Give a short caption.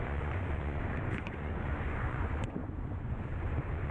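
Heavy wind buffeting the microphone of a fast-moving small motorboat, over the boat's engine and water rushing past the hull.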